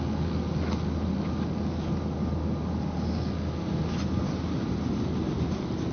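Steady low outdoor rumble, with a few faint soft rustles in the second half.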